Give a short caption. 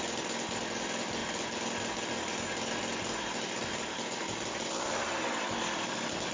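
A Jiffy ice auger's Tecumseh AV520 two-stroke engine running hard, its throttle opened and eased several times.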